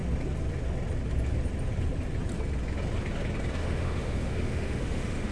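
Wind buffeting the microphone: a steady low rumble with hiss over it.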